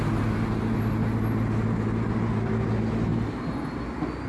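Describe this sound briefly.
City street traffic.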